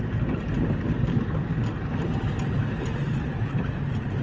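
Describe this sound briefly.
Steady low engine and road rumble of a moving road vehicle, heard from inside the cabin.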